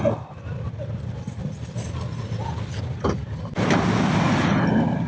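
Steady low rumble of motor vehicles, with a short knock a little over halfway through and a louder rush of noise toward the end.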